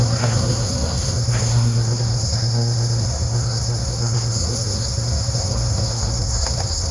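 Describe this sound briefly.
Insects chirring in a steady, high, continuous trill, with a low hum underneath and a few faint clicks.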